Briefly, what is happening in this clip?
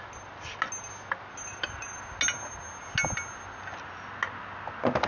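Steel parts of a SportRack 2EZ hitch bike rack clinking and knocking together as they are handled in a cardboard box. Some knocks leave a thin metallic ring.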